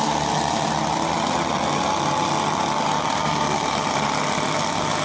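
Two-stroke chainsaw engine idling steadily.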